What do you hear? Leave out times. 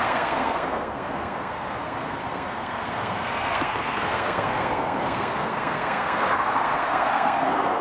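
Motorway traffic.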